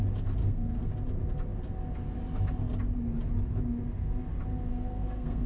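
Hydraulic excavator's diesel engine running under load, heard from inside the cab, with steady humming tones from the machine. Scattered cracks and scrapes come through as the bucket tears through dry brush.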